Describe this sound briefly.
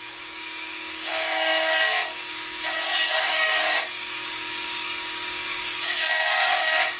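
Dremel rotary tool running with a steady whine, grinding down an angle on the metal landing gear bracket in five short spells.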